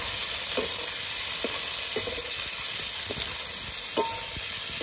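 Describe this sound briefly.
Sliced onions and garlic going into hot oil in a metal kadai.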